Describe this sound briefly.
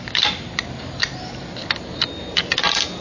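Irregular sharp clicks and taps of small hard objects handled close to the microphone.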